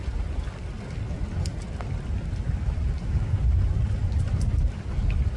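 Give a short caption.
Steady rain falling on a rooftop, with scattered drops ticking sharply over the patter and a low, uneven rumble underneath.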